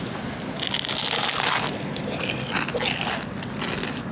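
Bites into a crisp bungeoppang, the fish-shaped filled pastry, giving a burst of crunching crackle about a second in, then smaller crunches while chewing.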